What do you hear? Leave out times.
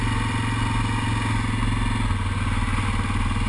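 An ATV's single engine runs throughout.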